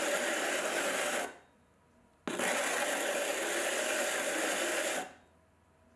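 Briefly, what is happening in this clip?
Porcelain mug base grinding against a wet coarse diamond grinding disc on a spinning pottery wheel.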